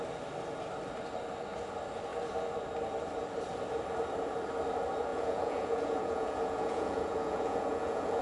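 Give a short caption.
Hyundai Rotem-built KTM Class 91 ETS six-car electric multiple unit running through a station at speed.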